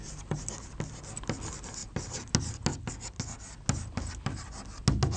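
Chalk writing on a chalkboard: an irregular run of quick taps and short scratches as letters are stroked out, with a duller thump about four and a half seconds in.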